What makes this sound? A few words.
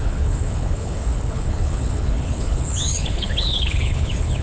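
bird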